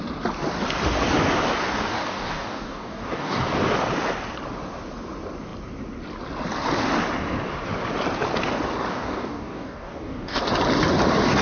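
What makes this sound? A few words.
sea waves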